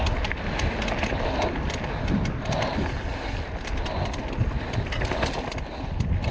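Mountain bike rolling over a rocky dirt trail: tyre crunch and a steady rattle of small clicks and knocks from the bike, over a low rumble of wind on the microphone.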